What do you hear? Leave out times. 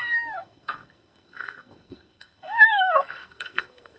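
Kittens meowing.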